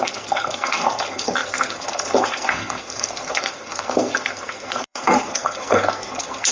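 Chicken in a thin yogurt gravy simmering in a steel pot, bubbling and popping irregularly while a wooden spoon stirs through it. The sound cuts out for an instant about four and a half seconds in.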